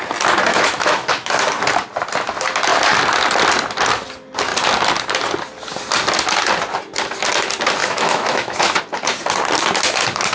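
Brown kraft packing paper rustling and crinkling as hands pull it apart and dig through it, with a brief pause about four and a half seconds in.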